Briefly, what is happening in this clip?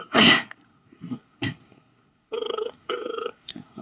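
Telephone ringback tone in a double-ring cadence.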